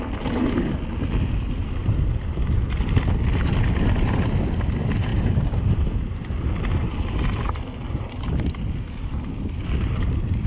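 Rocky Mountain Slayer mountain bike descending a trail: wind rushing over the helmet- or bike-mounted GoPro microphone and tyres rolling over dirt and gravel, with frequent small clicks and rattles from the bike.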